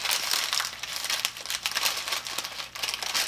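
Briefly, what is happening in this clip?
Thin HDPE plastic grocery bags crinkling and rustling as they are crumpled and pressed by hand into a parchment-lined baking pan, in an irregular stream of sharp crackles.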